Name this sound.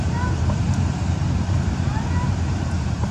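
vehicle engine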